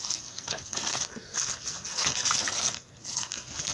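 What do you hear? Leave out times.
Pages of a handmade junk journal, mixed paper and card, being flipped by hand: a run of irregular rustles and soft flaps.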